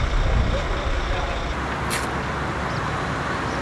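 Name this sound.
siren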